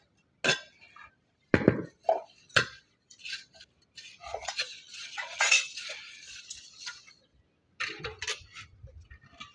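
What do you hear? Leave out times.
Irregular clinks and taps of flat stone pieces and masonry tools being handled and set into mortar.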